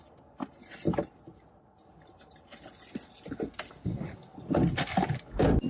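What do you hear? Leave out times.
A person climbing into a car's driver's seat: keys jangling, clothes rustling and a string of short knocks and bumps.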